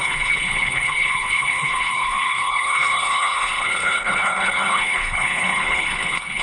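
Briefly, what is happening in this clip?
Motorcycle engine at speed on a racetrack, its pitch rising and falling with the throttle through the corners, with three brief sharp dips.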